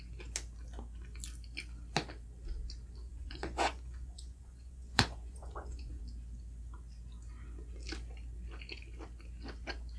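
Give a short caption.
A person chewing and biting breakfast food close to the microphone, with soft wet mouth sounds and several sharp clicks along the way.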